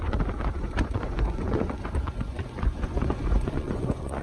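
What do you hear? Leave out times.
Bass boat running fast across flat water: a steady outboard engine drone under heavy wind rush and buffeting on the microphone.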